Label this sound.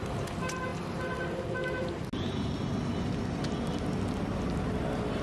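traffic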